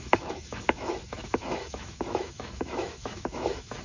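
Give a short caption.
Long thin wooden rolling pin (oklava) rolling bread dough on a floured wooden board.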